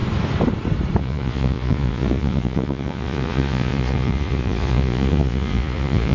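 Wind buffeting the microphone: a loud, uneven low rumble with a hiss above it.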